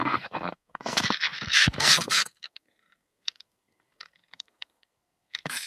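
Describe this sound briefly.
Irregular crunching and scraping of footsteps in cold, dry, crusty snow.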